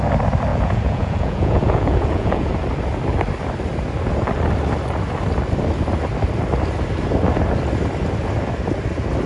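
Wind buffeting the microphone: a loud, low rushing rumble that rises and falls in gusts.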